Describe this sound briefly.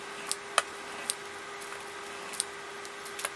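Pizza cutter rolling through cracker dough on parchment paper.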